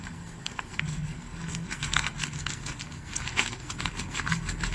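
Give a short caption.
Irregular crackling and pattering from a frying pan of teriyaki sauce as a stream of granules is poured in.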